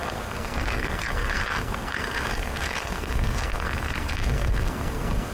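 Dry-grass tinder bundle rustling and crackling as it is handled and swung to nurse a bow-drill ember into flame, over a low rumble.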